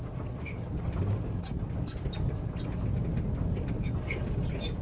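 Off-road vehicle driving over a rough dirt track: a steady low engine and road rumble with wind noise, and many small rattles and ticks throughout.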